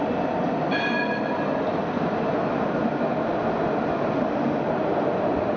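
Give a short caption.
Alstom Citadis 402 tram rolling along its rails as it approaches and passes close by, a steady loud rumble throughout.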